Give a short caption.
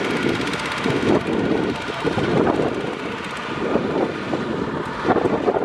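Kubota two-wheel walking tractor's single-cylinder diesel engine running steadily under load as it pulls a trailer heavily loaded with rice sacks across a field.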